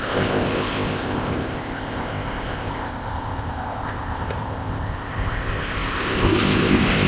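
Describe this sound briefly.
Sea waves breaking and washing up the shore, with wind buffeting the microphone as a low rumble.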